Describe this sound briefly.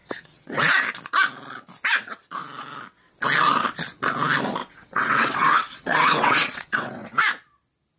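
American Staffordshire terrier puppy growling in repeated short bursts at a hand playing with its muzzle.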